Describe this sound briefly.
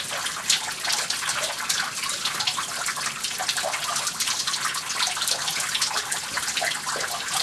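Water dripping in a cave: many small drips over a soft, steady water hiss.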